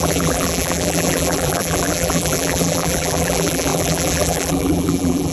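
Chicken liver adobo simmering in a pot, the sauce bubbling steadily as it reduces. The higher part of the hiss cuts off abruptly about four and a half seconds in.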